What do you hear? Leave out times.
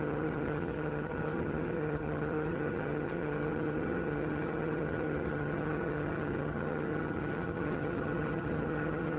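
Kawasaki Z1000 inline-four running through an Atalla 4-into-1 straight-pipe exhaust at steady highway cruising revs.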